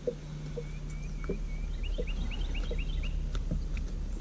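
A steady low hum, with scattered light clicks and knocks as a freshly caught bass is handled in the boat. A bird calls a quick run of about seven short rising notes a couple of seconds in.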